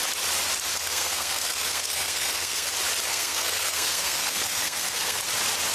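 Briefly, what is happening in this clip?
Steady rain falling: a dense, even hiss of countless drops, with a low steady rumble underneath.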